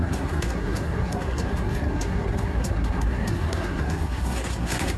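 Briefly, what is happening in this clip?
Motorhome engine running steadily at low speed, heard from inside the cab, with scattered light clicks and rattles.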